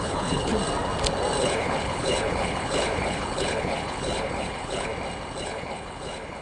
вулиця Торецька, Костянтинівка, Донецька область, Украина - Шум проводов и мат на вечерней улице
Пустая дорога, руины и пустыри. Гудят провода и голоса идущих с работы людей. Оживленный разговор и мат.